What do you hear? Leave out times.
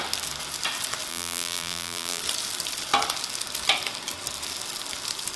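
Fried rice with egg sizzling in a steel pan while it is stirred with a spatula.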